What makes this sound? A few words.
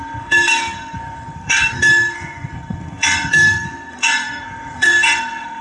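level crossing bell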